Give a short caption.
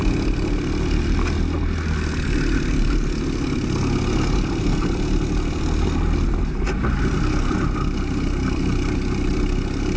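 Briggs & Stratton LO206 four-stroke single-cylinder kart engine running at race pace, its note rising and falling with the throttle through the corners.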